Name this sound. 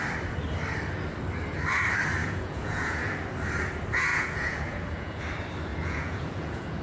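bird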